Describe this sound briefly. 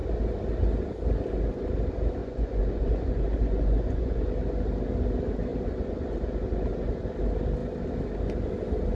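A car's engine and tyres at low driving speed: a steady low rumble with a faint hum.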